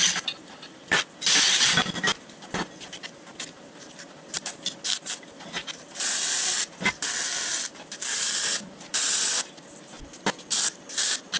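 MIG welder laying short tack welds: several bursts of crackling arc hiss, each under a second, with clicks and taps of steel parts being handled between them. Near the end an angle grinder takes over with a longer, steady hiss of grinding on steel.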